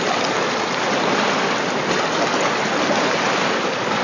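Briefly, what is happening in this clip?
Shallow seawater washing and lapping over a pebble shore, a steady watery hiss.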